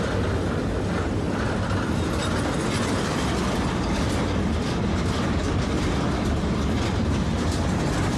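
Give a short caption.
Norfolk Southern intermodal freight train's container and trailer cars rolling past at close range: a steady rumble of steel wheels on rail, with scattered clicks and clanks from the wheels and couplings.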